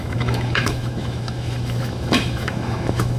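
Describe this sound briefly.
Small metallic clicks and taps of a wrench working the bolts on an aluminium battery-tray clamp as they are tightened.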